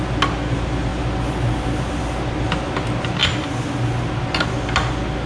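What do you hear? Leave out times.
About half a dozen sharp, irregularly spaced metal clicks and taps from hand-tightening a braided PTFE AN hose end's compression nut onto its fitting, over a steady low hum.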